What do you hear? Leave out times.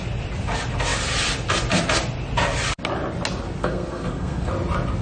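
Slicker brush stroked through a puppy's thick curly coat: a run of short, scratchy swishes, one after another.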